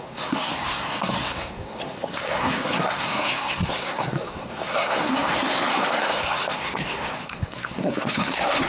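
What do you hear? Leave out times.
Water sloshing and splashing around a small inflatable boat, with scattered light knocks and clicks.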